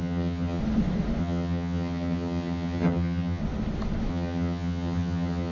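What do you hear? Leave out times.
Steady low rumble and hum of a moving vehicle.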